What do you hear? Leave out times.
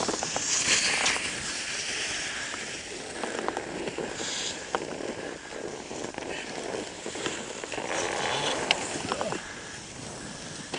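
Snow crunching and scraping underfoot and under skis, with many scattered sharp clicks and two swells of hiss.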